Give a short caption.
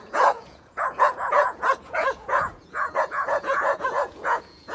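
Several dogs barking rapidly and without letup.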